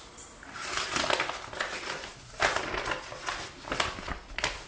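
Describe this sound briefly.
Paper wrapping rustling and crinkling as it is pulled off a wine bottle and handled, in a small tiled room.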